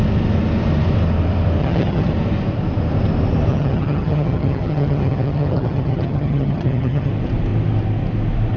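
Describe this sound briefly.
John Deere 7530 tractor's six-cylinder diesel running steadily under load while plowing snow, heard from inside the cab.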